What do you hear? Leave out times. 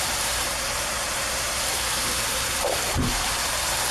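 Egg, ground meat and vegetables sizzling in an electric pan.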